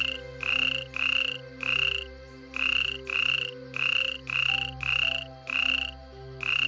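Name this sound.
frog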